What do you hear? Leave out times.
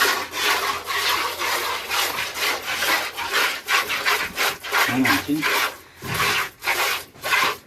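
Cow being milked by hand.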